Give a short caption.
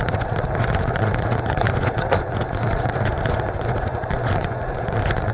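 Wind rushing over the microphone of a camera mounted on a road bike's handlebars, with tyre and road noise as the bike rolls along asphalt.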